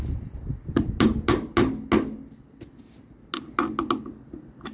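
Hammer blows driving a screwdriver into the side of a tractor front wheel's stuck hub dust cap, to punch a hole in it so it can be crushed and pulled off. After a second of low rumbling come four hard strikes in quick succession, then a string of lighter taps and a last quick flurry near the end.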